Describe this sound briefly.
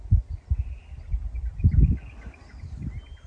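Outdoor dawn ambience.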